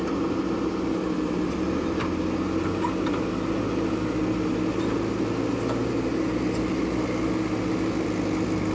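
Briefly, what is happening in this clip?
Diesel engine of a JCB 3DX backhoe loader running steadily under hydraulic load as the backhoe arm digs gravel.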